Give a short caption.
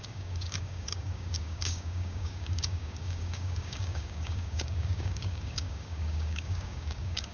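Boiled mangrove crab shells and claws being cracked and picked apart by hand, giving scattered sharp cracks and clicks, with chewing. A low steady hum runs underneath.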